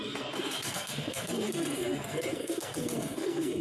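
Several domestic pigeons cooing together in overlapping low, wavering coos.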